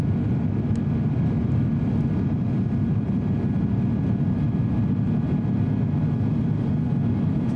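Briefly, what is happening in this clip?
Steady cabin noise inside an Airbus A350-900 in flight: a low, even drone of its Rolls-Royce Trent XWB engines and airflow over the fuselage, with faint steady hum tones above it.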